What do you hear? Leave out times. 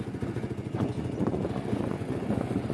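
2000 Arctic Cat 300 4x4 ATV's single-cylinder four-stroke engine, just started, idling with a few clicks.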